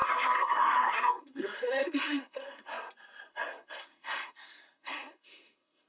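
A boy's long, high, held scream that breaks off about a second in. It is followed by a fast run of short, harsh bursts, about two a second, as he lunges at his computer keyboard.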